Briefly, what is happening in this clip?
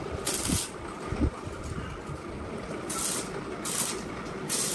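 Arc welder tack-welding steel square-tube crossbars into a frame: short crackling bursts of the arc, again and again with gaps between them.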